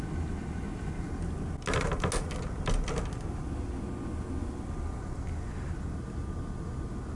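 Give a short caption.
Steady low hum of the boat's interior machinery and ventilation.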